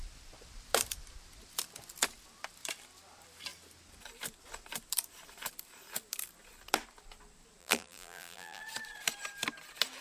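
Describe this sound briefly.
Large knife chopping and shaving a bamboo stick: a run of sharp cracking and scraping strokes of the blade on the bamboo. Chicken calls sound now and then in the background.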